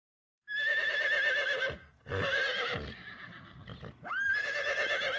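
Horse whinnying: three quavering neighs in quick succession, starting about half a second in, the last opening with a sharp rise in pitch.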